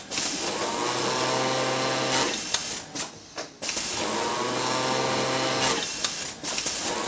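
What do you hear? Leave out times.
Automatic rib-knit bottom-band setting workstation's industrial sewing machine running in repeated sew cycles, about nine in all.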